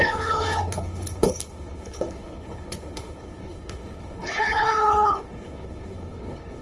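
Tabby cat meowing: two long meows, one at the start and one about four and a half seconds in, excited begging for a ball made of her own brushed-out fur. A single sharp knock about one and a half seconds in.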